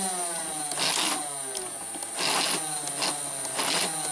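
Nerf RapidStrike blaster motor whine falling slowly in pitch as the motor spins down. Four short clicking, rattling bursts of mechanism noise come about one, two and a half, three and four seconds in.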